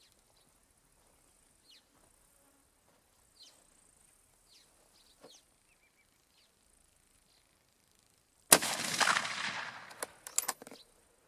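A single shot from a 7x57 mm Mauser rifle about eight seconds in: a sharp crack whose report rolls on loudly for about two seconds, with a couple of sharp clicks near its end. Before the shot only a faint high insect hum.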